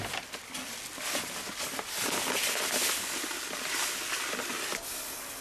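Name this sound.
hand tamper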